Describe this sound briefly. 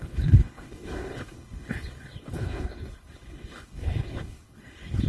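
Footsteps crunching along a dusty dirt and stone path.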